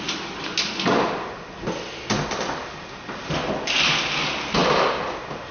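A hand truck loaded with a laundry appliance bumping down wooden stairs: a string of uneven thumps and knocks as the wheels drop from step to step. There is a short scrape just before the loudest thump, about four and a half seconds in.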